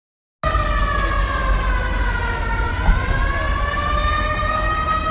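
After about a second of silence, a siren starts wailing suddenly. Its pitch falls for about two seconds, then rises again and holds steady.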